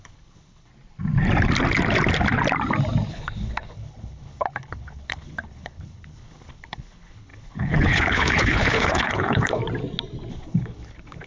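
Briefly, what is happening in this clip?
A scuba diver's regulator underwater, releasing bubbles with each exhaled breath.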